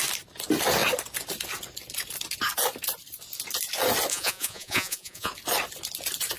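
Close-miked eating: noodles being slurped and chewed, mixed with the irregular crinkling and tearing of small plastic snack wrappers being ripped open.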